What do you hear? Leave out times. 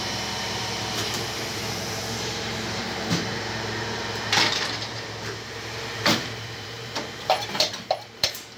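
Molding machine for shoe buckles running through its cycle.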